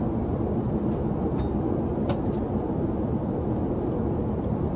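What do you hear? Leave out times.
Steady roar of airflow and engines inside the cabin of an Airbus A350-900 in cruise, with a few faint clicks. The noise shifts in tone a few times.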